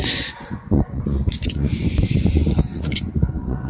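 Aerosol can of orange spray paint hissing in short bursts, with a few light clicks, over a low wind rumble on the microphone.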